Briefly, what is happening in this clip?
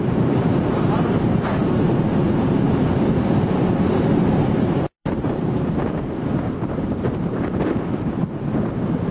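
Continuous heavy deck machinery noise from the Triplex multi deck handler, the hydraulic crane lifting an anchor on its wire.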